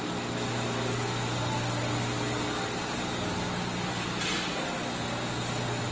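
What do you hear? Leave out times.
Glass edge-polishing machine running with a steady motor hum and the grinding of its wheels on the mirror edge, with a few faint clicks.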